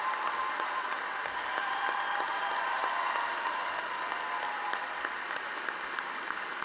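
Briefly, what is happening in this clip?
Large crowd applauding steadily, many hands clapping at once.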